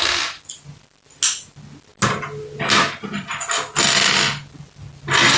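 Loose plastic K'nex rods and connectors clattering and clicking against each other on a wooden tabletop as a hand rummages through the pile, in several short bursts with one sharp click about a second in.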